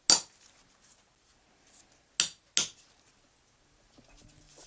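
Ball-peen hammer striking a blunt steel chisel set on the wooden wedge in an axe eye: sharp metal-on-metal strikes, one just after the start and two more in quick succession about two and a half seconds in, driving the wedge deeper into the handle to tighten the loose axe head.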